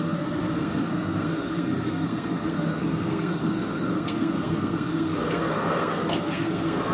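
High-pressure gas wok burner roaring steadily under a wok during stir-frying, with a few light clicks and scrapes of a metal ladle against the wok in the second half.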